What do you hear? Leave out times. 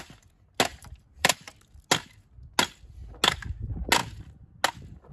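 A hatchet chopping into a plastic Bissell steam mop on the ground.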